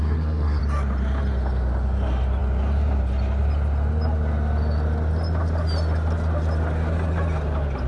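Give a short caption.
Diesel engine of heavy earthmoving equipment running loud and steady.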